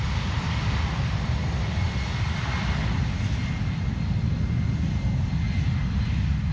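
Jet airliner's engines running, a steady low rumble with a faint high whine in the middle that fades near the end.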